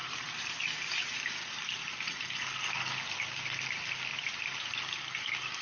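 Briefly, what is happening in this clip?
Chicken seekh kababs shallow-frying in hot oil in a pan: a steady sizzle with many small pops and crackles.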